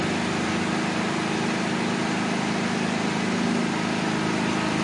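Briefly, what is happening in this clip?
Einhell BT-PG 5500/1 petrol generator's engine running at a steady speed, warming up shortly after an electric-start cold start.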